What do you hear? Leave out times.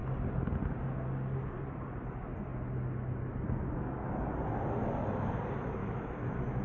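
Riding noise from a bicycle-mounted camera: steady rushing wind and tyre noise, with a low steady hum underneath.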